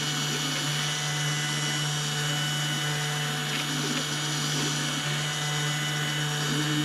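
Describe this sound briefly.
CNC 2535 mini router running its job: the spindle motor hums steadily, while the stepper motors give short whining tones that switch on and off and change pitch as the axes move.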